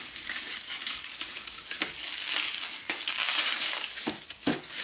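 Clear plastic wrapping crinkling and rustling as it is worked off a boxed vinyl figure by hand, with several sharp crackles.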